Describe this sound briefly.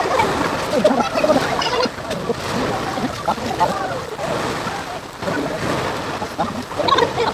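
Indistinct voices of people talking in the background over steady background noise.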